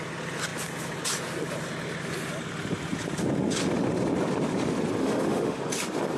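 A 4x4's engine idling steadily, with a few sharp knocks as a steel bar chips at packed snow and ice by the stuck wheel. About three and a half seconds in, a louder rough rumble takes over for a couple of seconds.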